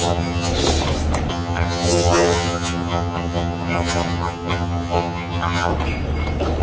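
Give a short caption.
Close-up eating sounds: chewing.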